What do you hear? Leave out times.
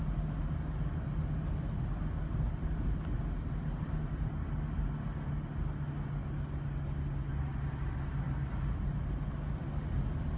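A car's engine and road noise heard from inside the cabin while driving: a steady low hum whose pitch shifts now and then.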